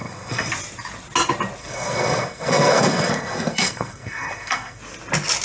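A metal spoon stirring icing in a plastic mixing bowl, scraping and knocking against the bowl with a few sharp clicks, the loudest about three and a half seconds in.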